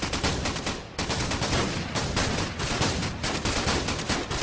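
Rapid, continuous automatic gunfire: dense strings of shots with no pause.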